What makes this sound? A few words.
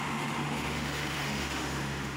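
dog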